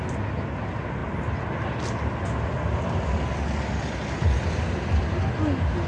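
Steady city road traffic: cars and a van driving past, tyre and engine noise, with the low rumble growing louder in the second half.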